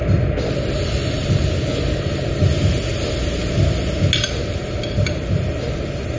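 Shrimp sizzling as they are laid one by one onto a hot tabletop yakiniku grill with metal tongs; the hiss comes up about half a second in, over a steady low rumble. A sharp click of the tongs about two-thirds of the way through.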